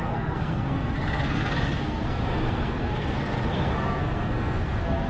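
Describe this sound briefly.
Town street traffic recorded on the move: a steady low rumble of engines and road noise with motorcycles among the vehicles, and people's voices in the street.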